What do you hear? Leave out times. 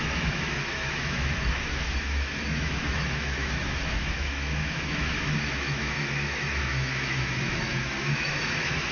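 Dyson Animal Ball 2 (CY24) upright vacuum cleaner running on carpet, its motor giving a steady high whine over a low rumble that swells and eases as it is pushed back and forth.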